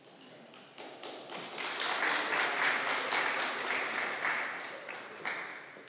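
Audience applauding. The clapping builds up about a second in, is loudest in the middle, and dies away near the end.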